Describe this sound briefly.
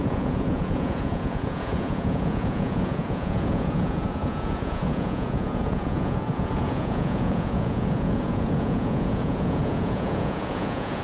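Kerala temple-festival fireworks (vedikattu) going off in a dense, unbroken barrage, the individual blasts running together into continuous loud crackling with a heavy low boom underneath.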